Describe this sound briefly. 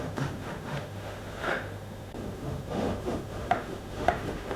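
A knife sawing through the crusty crust of a stuffed dark loaf on a wooden cutting board: a string of rasping, crackling strokes, each slice ending as the blade meets the board.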